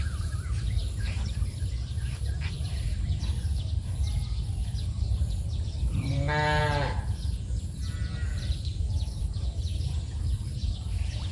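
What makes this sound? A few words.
cow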